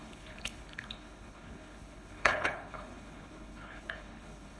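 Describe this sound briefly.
Warm water poured faintly from a glass jar onto instant yeast in a glass bowl.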